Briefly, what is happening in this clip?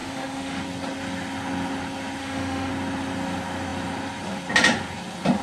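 Hyundai HX330L excavator's engine and hydraulics running steadily with a constant whine, powering an SMS SG80 side-grip vibro hammer holding a steel sheet pile.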